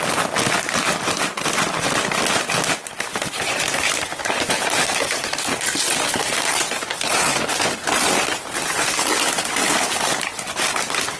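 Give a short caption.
Paper bag crinkling and rustling as hands open it out and fold it back around loose fries.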